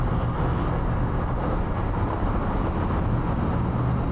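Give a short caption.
Honda CB150F single-cylinder motorcycle engine running under way.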